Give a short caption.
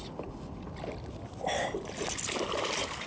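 Water sloshing and splashing around a paddleboard while a hooked largemouth bass is fought at the surface.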